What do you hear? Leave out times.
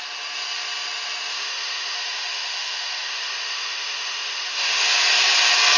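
Milling machine spindle running a slitting saw, first a steady whirr.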